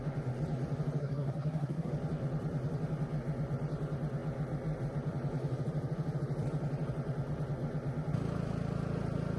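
Engine of a Westwood S1300 ride-on lawn mower running steadily while the mower is driven, with a fast, even pulsing beat. Near the end the sound turns to a smoother, steadier drone.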